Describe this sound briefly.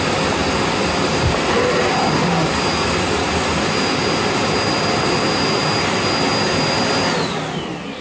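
Bosch BGS21X320 bagless canister vacuum cleaner running with a steady whine, with a few brief louder surges of suction noise.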